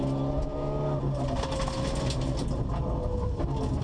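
Rally car engine running steadily at speed on a gravel stage, heard from inside the cabin, with gravel crackling and pattering against the car as it drives.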